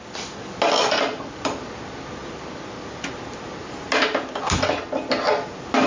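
Sharp metallic clicks and clanks with a short ring, in two clusters of three or four, as a hand-held gas lighter is worked against a steel gas stove's burner under a steel pot; one knock about four and a half seconds in has a dull thump under it.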